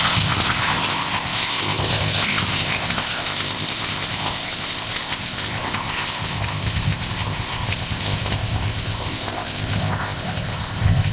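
Small ornamental waterfall splashing down a rock wall into a pond, with a fountain spraying into a stone basin: steady running and splashing water, with a low hum underneath.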